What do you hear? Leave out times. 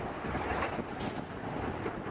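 Heavy eight-wheel dump truck driving over rough ground.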